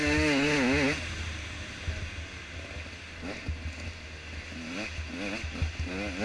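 Off-road dirt bike engine revving hard and backing off as it rides a woodland trail: the pitch climbs to a high held rev in the first second, drops away, then climbs again twice near the end, over a steady low rumble.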